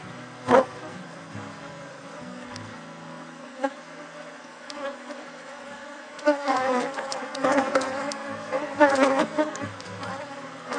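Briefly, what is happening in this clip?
Honeybees buzzing in a steady drone around an open hive, the colony agitated and more defensive than usual.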